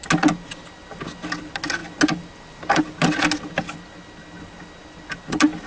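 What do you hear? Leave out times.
Hand tools and a tape roll being handled on an MDF table top.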